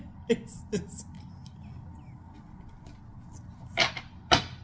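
A woman's voice briefly at the start, then quiet, then two short, sharp, loud sounds about half a second apart near the end.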